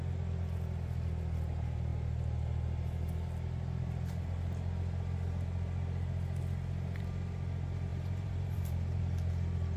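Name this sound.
engine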